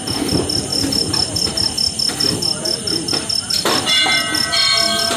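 A cricket chirps in rapid, even pulses. About four seconds in, a metal temple bell is struck with a sharp clang and rings on for over a second, with a second ring close after.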